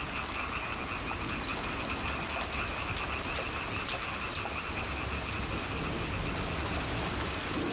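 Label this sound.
frogs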